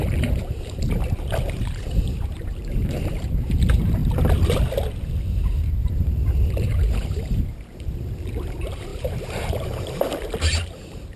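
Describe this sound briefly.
Sea kayak being paddled with a double-bladed paddle: repeated strokes splashing and swishing through the water.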